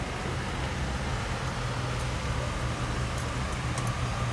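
Engine of a lowered custom early-1950s Buick hardtop running at low speed as the car cruises slowly past, a steady low rumble that grows a little stronger about halfway through.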